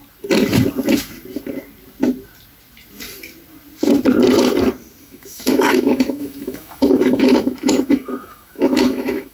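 Small die-cast metal toy vehicles being handled on a wooden surface: picked up, set down and slid, in about half a dozen short bursts of scraping and clicking with quiet gaps between.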